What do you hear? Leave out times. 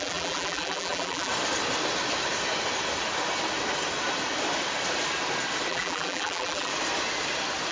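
Freight cars of a mixed freight train rolling past at close range: steady, loud noise of steel wheels running on the rails, with faint thin squealing tones held underneath throughout.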